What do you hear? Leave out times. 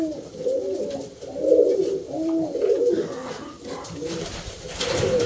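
Alföldi-Körösi tumbler pigeons cooing in a small loft.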